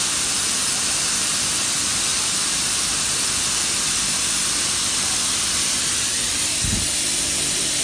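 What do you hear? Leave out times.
Compressed air hissing steadily out of a truck's primary air tank through its opened drain valve, as the tank is bled down to test the one-way check valve between the primary and secondary tanks.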